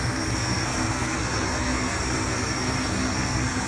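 Lockheed C-130 Hercules's four turboprop engines running at close range: a steady, loud propeller drone with a thin, steady high whine over it.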